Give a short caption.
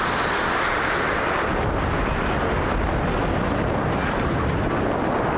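Strong wind buffeting the microphone over breaking waves and spray on a lifeboat deck in stormy seas, a loud, dense rush.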